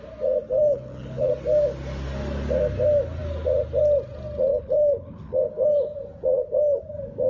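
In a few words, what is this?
dove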